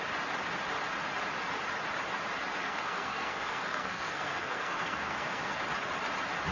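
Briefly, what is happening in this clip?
Steady rain falling, an even hiss with no letup.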